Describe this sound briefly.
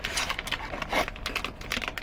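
Cardboard boxes of disposable vapes knocked and set down on a table, with thin plastic wrap crinkling as it is torn and peeled off the devices.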